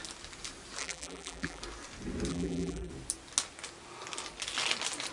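A small plastic bag of wooden canvas keys being handled: scattered light clicks and crinkles as it is opened, with a short low hum about two seconds in.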